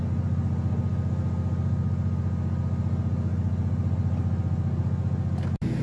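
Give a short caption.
Fishing boat's engine running steadily with an even hum.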